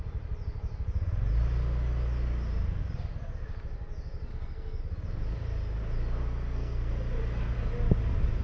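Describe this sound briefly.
Street traffic going by on a city street: a steady low rumble of passing vehicles, with a few sharp knocks.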